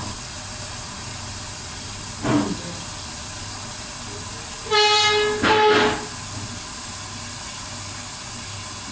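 A vehicle horn honks twice in quick succession about four and a half seconds in, each toot a short tone held at a steady pitch. A fainter knock comes a couple of seconds before it.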